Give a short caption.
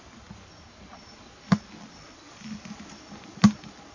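Three sharp knocks over faint room tone.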